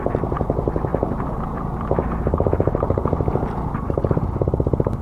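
Motorcycle engines running at low speed over a rough gravel lane, a quick, even beat of exhaust pulses over a low rumble, heard from the rider's seat.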